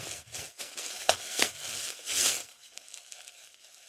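Rustling and crinkling of white paper wrapping as hands pull it open around a bottle, a quick run of rustles with a few sharper crackles that stops about two and a half seconds in.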